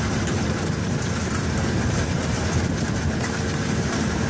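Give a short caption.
Watermelon harvester's conveyor machinery running, a steady mechanical noise with a faint steady hum.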